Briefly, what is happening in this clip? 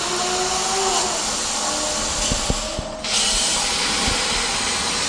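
Plasma cutter on a CNC plasma table cutting thin stainless steel sheet: a loud, steady hiss of the arc and air.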